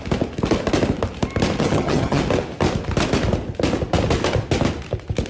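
Firecrackers bursting in a burning Ravana effigy: a rapid, irregular string of sharp bangs and crackles that eases briefly near the end.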